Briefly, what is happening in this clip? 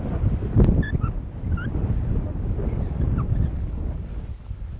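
Wind rushing over the microphone of a skier's action camera while skiing fast down soft, tracked powder, with the skis hissing through the snow.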